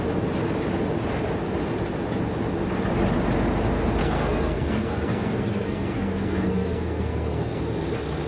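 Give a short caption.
Large bus's diesel engine running and cabin noise, heard from inside the bus as it drives slowly.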